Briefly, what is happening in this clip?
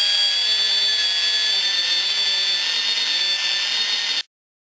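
Cylinder hone running with 280-grit stones in a two-stroke cylinder bore, taking off the last two thousandths to final size.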